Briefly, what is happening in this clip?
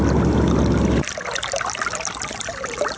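River water flowing over a riffle.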